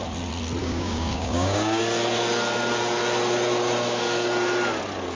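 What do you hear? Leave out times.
Small two-stroke handheld leaf blower running at full throttle, easing off and coming back up several times.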